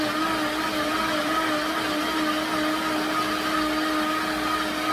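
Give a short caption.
Countertop blender puréeing cooked cauliflower into a thick mash.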